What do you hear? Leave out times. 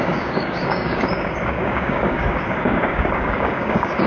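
Rockfall on a mountain face: stones clattering and knocking down a gully over a continuous rumble, with irregular sharper cracks.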